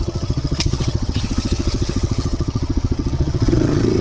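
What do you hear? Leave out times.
Off-road dirt bike engine running under load on a rough trail, its revs rising and falling continually with the throttle. A few short knocks come from the bike over rough ground.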